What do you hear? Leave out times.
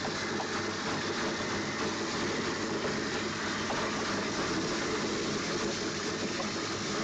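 Homemade apple-pulping machine running steadily as it grinds apples fed into its wooden hopper.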